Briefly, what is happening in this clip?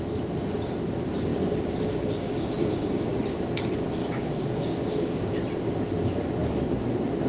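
Tropical forest ambience: a steady background hum of insects with scattered high bird chirps.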